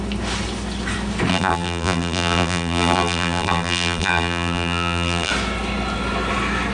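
Serving utensil clinking and scraping against a glass baking dish and a plate as scalloped potatoes are scooped out: a scattering of sharp clinks, a few ringing briefly, the loudest about four and five seconds in.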